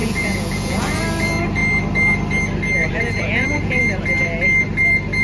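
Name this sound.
ramp beeper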